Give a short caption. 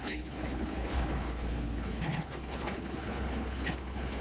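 Komatsu PC78US mini excavator's diesel engine and hydraulics running steadily under working load. Scattered knocks and crunches of breaking concrete and falling rubble come through it.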